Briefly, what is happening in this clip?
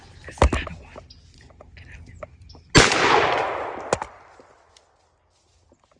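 Footsteps rustling and crunching in dry leaves.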